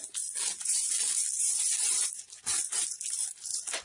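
Clear plastic bag crinkling and tearing in irregular bursts as it is pulled off a knife.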